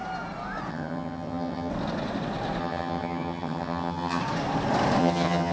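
Steel roller coaster train running along the track overhead, its rumble growing steadily louder as it approaches and surging near the end, with faint distant voices.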